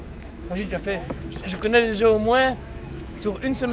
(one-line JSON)
{"date": "2011-06-04 16:27:00", "description": "Brussels, Place de Moscou, Real Democracy Now Camp, the kitchen", "latitude": "50.83", "longitude": "4.35", "timezone": "Europe/Brussels"}